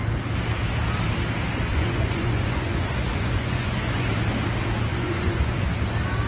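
Steady rushing noise of wind and sea over a constant low hum from the ship, as heard from a cruise ship's open deck.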